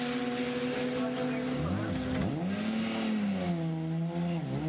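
BMW E36 M3 race car's straight-six engine running in the pit lane, its pitch rising and falling with a rev about one and a half seconds in and dipping briefly near the end, with more than one engine audible.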